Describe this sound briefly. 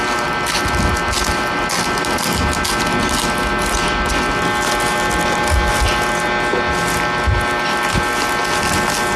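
Plastic cling wrap being handled and pressed over a foil tray: faint crinkles, rustles and small clicks.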